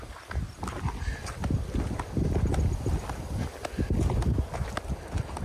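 Irregular thuds of footfalls on a dirt path, mixed with the rustle and knocks of a camera being carried along.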